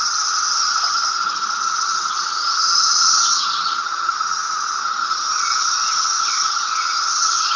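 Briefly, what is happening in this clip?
A chorus of periodical cicadas: one steady, unbroken drone, with an irregular, fluttering higher sound over it.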